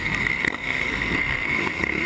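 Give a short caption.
Single-cylinder two-stroke engine of a 1986 Honda CR250 motocross bike running hard, heard up close from the rider's position.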